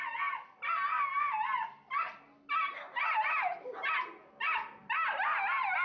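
Dog barking and howling over and over in short, loud calls with a wavering pitch.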